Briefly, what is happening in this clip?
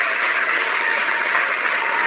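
Audience applauding.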